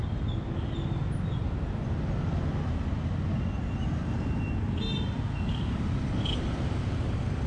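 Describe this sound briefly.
Street traffic noise: motor vehicles running past in a steady rumble, with a few short high toots.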